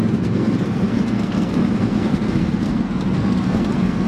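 1994 Ford F-150's 5.0-litre V8 heard from inside the cab while driving, a steady engine drone over road noise.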